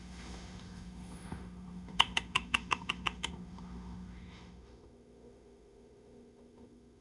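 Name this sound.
clicks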